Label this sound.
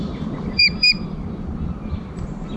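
bird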